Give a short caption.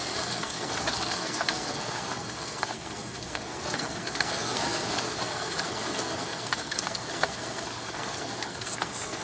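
Heavy rain falling onto a wet street.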